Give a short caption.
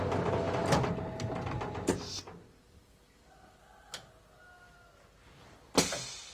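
Plastic bottle blow-moulding machine working through its cycle.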